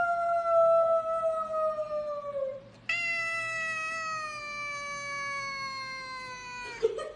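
A tabby cat giving two long, drawn-out meows, each held for three to four seconds and sinking slowly in pitch. The second starts a moment after the first ends and is brighter.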